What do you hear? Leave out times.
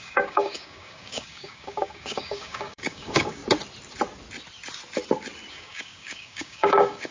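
A long thin wooden rolling pin rolling out dough on a wooden board, clacking and knocking against the board with some rubbing, in irregular bursts with short pauses between them.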